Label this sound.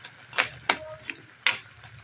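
cooking pot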